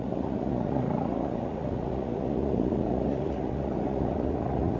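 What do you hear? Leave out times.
Helicopter coming in to land, its rotors and engine making a steady, loud rumble.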